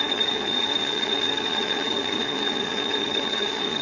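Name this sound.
gas turbine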